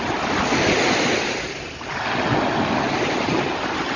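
Small waves breaking and washing up a sandy shore: a steady surf hiss that swells, eases off about halfway through, and builds again.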